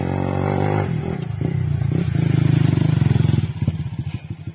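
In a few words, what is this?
motorcycle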